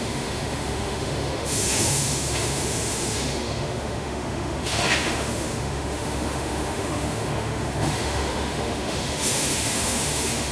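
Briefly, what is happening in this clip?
Automatic tube-loading system of an HSG tube laser cutting machine at work: a steady machine hum broken by several bursts of hissing.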